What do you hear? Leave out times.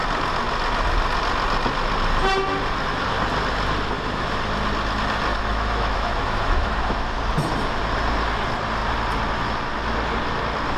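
Heritage first-generation diesel railcars' engines running with a steady deep rumble, with horn toots.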